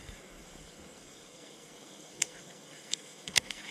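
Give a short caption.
A handful of sharp, isolated clicks over a faint steady background hiss.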